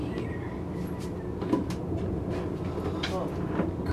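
A steady low rumble with faint murmuring voices and a few light clicks over it.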